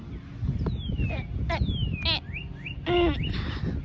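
Birds chirping outdoors: a few short whistled notes, two of them falling in pitch, over a steady low rumble on the microphone.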